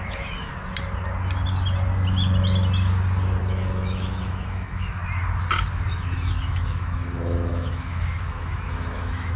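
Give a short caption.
Birds calling and chirping.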